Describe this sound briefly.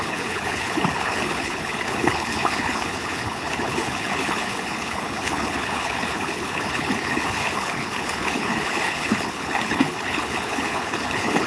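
Shallow river running steadily over stones, with a person splashing and kicking in the water now and then.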